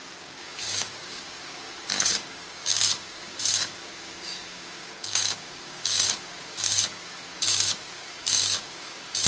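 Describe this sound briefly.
Stick (arc) welding on steel square tubing.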